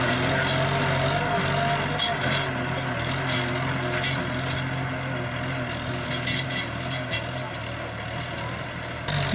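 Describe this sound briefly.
Tractor diesel engine running steadily under load while pulling a disc plough through dry, cloddy soil, with scattered clanks and knocks from the plough and clods.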